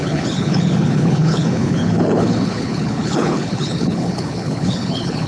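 Distant aircraft engine droning steadily overhead, a low hum that grows fainter after about two seconds, with two short knocks a little over a second apart.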